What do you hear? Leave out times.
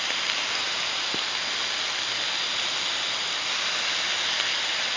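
Skewers sizzling on a grill.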